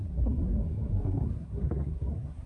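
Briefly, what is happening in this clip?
Wind buffeting the camera's microphone.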